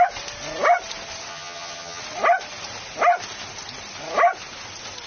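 A dog barking about six times in short, sharp barks, with a longer pause midway, over the steady hiss of heavy rain.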